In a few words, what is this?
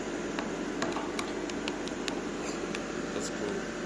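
backhoe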